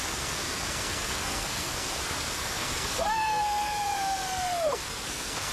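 Hogenakkal Falls on the Kaveri River pouring over the rocks: a steady, loud rushing of falling water. About three seconds in, a single long held call rings out over it for nearly two seconds and drops in pitch as it ends.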